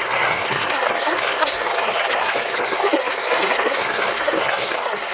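Steady rushing of flowing water, like a stream, with no pitched sound in it, easing down near the end.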